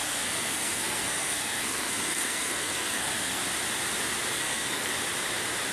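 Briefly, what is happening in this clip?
A steady, even hiss of outdoor ambience, strongest in the high pitches and unchanging throughout.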